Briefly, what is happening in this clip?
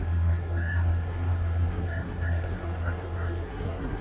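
Steady low rumble of outdoor background noise, with a few faint short chirps of small birds scattered through it.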